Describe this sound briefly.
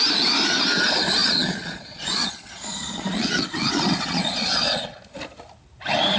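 Traxxas E-Maxx electric RC monster truck's motors whining under throttle, rising and falling in pitch as it drives across sand and up a sandy slope.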